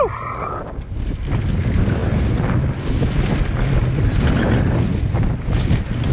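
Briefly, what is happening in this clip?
Mountain bike rolling fast down a dirt singletrack, a steady low rumble of tyres and wind on the microphone. Over it a rider whoops.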